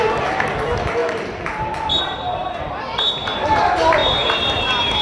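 Referee's whistle blown three times, two shorter blasts and a longer last one, signalling full time, over players' voices calling on the pitch.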